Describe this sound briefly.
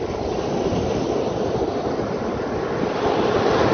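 Sea waves breaking and washing up a sandy beach.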